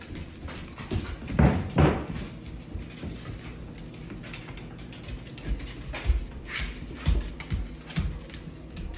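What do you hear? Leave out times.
Dogs playing on a hardwood floor, claws clicking and scrabbling on the wood.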